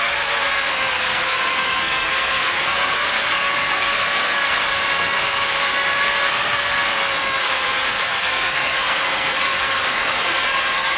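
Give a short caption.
Brushless motors and propellers of a micro FPV quadcopter (HGLRC 1104 7500kv motors spinning Gemfan 3018 props) whining steadily in flight, heard through the onboard camera's microphone. The whine wavers slightly in pitch with throttle over a steady hiss.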